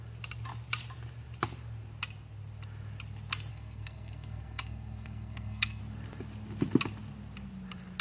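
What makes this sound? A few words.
strap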